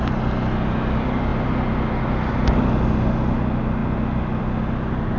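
Steady low engine hum of a pressure washer running, with a single sharp click about two and a half seconds in.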